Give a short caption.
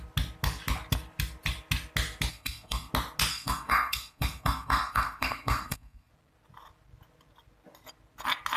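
Stone pestle pounding chillies and spice paste in a granite mortar: a few scattered knocks and some louder, rougher strokes.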